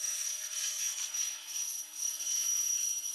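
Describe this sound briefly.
Radio-controlled model helicopter running, its motor and rotor giving a steady high-pitched whine.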